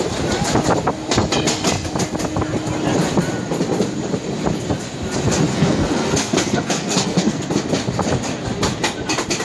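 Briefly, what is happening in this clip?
Passenger express train running, heard from aboard: a continuous loud rumble and rattle of the coaches with repeated clacks of the wheels over rail joints.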